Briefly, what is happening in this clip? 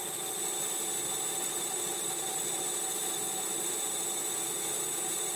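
Metal lathe running steadily while turning a metal bar: an even motor and gear hum with a constant high whine, with no change in pitch or level.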